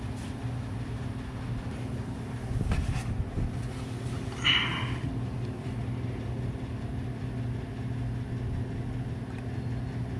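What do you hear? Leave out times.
A steady low mechanical hum from a running motor.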